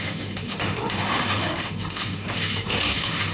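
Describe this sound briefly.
Soft, soaked tamarind being squeezed and mashed by a gloved hand in a stainless-steel mesh strainer to free the seeds.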